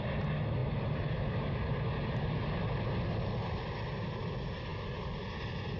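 Jet noise from a U.S. Air Force C-17 Globemaster III's four turbofan engines as it flies low on approach with its landing gear down: a loud, steady rush, deepest in the low end.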